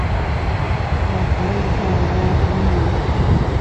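Wind buffeting the phone's microphone: a steady, gusty low rumble with some faint higher sounds over it.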